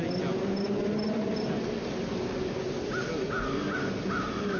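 Outdoor animal sounds: an insect ticks steadily about twice a second, then about three seconds in an animal gives a run of about five short, evenly spaced calls over a low background murmur.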